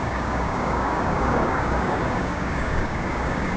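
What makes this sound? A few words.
distant traffic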